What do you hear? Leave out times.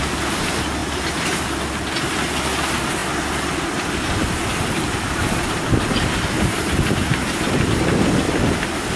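Cane train passing.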